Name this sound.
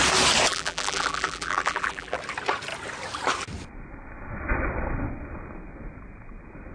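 water splashing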